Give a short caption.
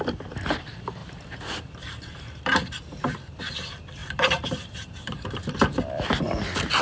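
Handling noise: irregular scrapes, rubs and light knocks, spaced unevenly, likely from the bamboo and electrodes being moved into a new position.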